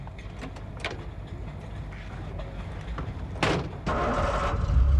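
A car door is slammed shut, then the starter cranks briefly and the engine catches and settles into a low, steady idle near the end.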